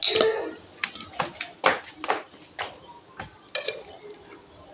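Handling noise: a sharp knock about a quarter second in, then a run of irregular short clicks and rustles.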